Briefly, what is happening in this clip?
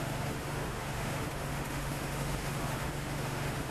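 Engine running steadily on what the uploader claims is a 99% water fuel mixture.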